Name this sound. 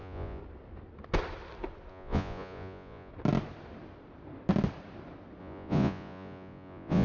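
fireworks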